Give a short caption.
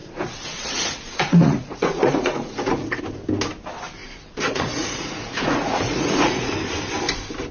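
Plastic clicks, knocks and rattles as the HP LaserJet Pro MFP M127fw laser printer's covers and paper tray are handled and closed.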